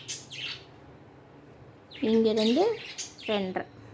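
Two short squawk-like bird calls, the first sliding up in pitch about two seconds in, the second sliding down about a second later. Between and around them, soft scratchy strokes of tailor's chalk drawn along a steel ruler on cotton fabric.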